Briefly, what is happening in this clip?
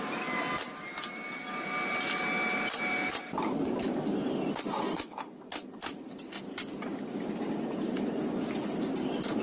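A cordless drill runs as it drives a screw into wooden slats.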